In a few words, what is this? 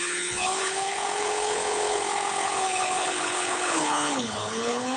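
electric motor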